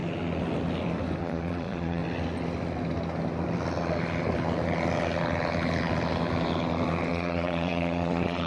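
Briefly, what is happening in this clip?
An engine running steadily at one constant speed, a low, even hum that does not change.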